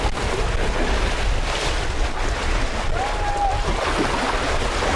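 Wind buffeting the microphone over water rushing along a sailboat's hull, under sail with no engine running. A short, high-pitched held call comes about two and a half seconds in.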